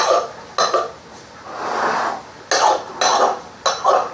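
Kitchen knife trimming pastry around the rim of a white fluted ceramic pie dish: several sharp clicks of the blade against the dish's edge, spaced irregularly, with a soft scrape of the cutting in between.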